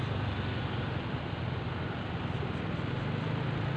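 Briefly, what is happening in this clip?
Steady engine drone and road noise of a vehicle driving along a town street, heard from aboard the moving vehicle.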